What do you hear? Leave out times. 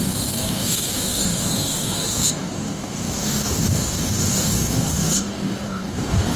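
Loaded light dump truck's engine running as it crawls downhill on a dirt track, under a steady hiss.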